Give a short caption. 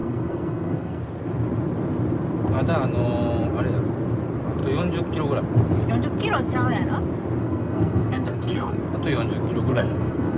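Steady road and engine rumble inside a moving minivan's cabin. Short snatches of a voice come and go over it.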